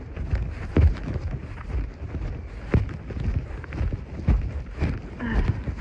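A horse's hooves thudding on dry, sandy pasture ground under a rider, a few heavy thumps a second or two apart, with wind rumbling on the microphone.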